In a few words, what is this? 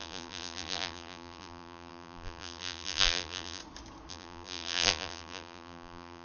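card pack wrapper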